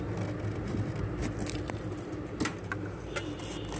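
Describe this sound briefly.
A spoon and fingers scraping and crunching thick frost inside a freezer, with many small scattered clicks, over a steady low hum.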